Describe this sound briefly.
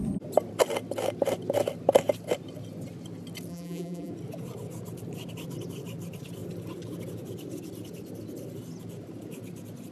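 Soil and grit rubbed around a stainless steel cup by hand, a steady scratchy scraping of dry-scouring dishes without water.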